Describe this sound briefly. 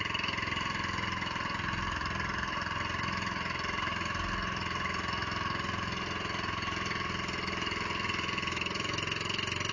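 The small engine of a motorized outrigger fishing boat running steadily at an even speed.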